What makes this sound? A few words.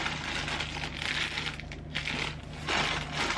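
plastic bag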